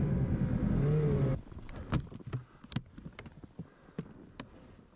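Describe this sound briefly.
Polaris two-stroke snowmobile engine revving, its pitch rising and falling again and again under the throttle.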